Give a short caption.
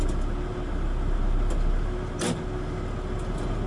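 Backhoe's diesel engine running steadily while digging, its pitch rising and falling a little.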